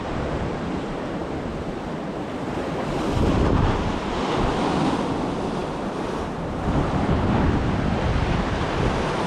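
Sea waves washing and breaking, with wind buffeting the microphone; the surf swells louder about three and a half seconds in.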